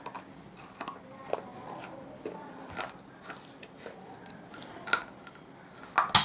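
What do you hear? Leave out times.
Soft wet clay chips being bitten and chewed close to the microphone.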